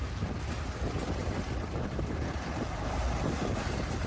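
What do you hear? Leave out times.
A motor cruiser's inboard diesel engine running while moored, with water churning and splashing at the stern and wind buffeting the microphone.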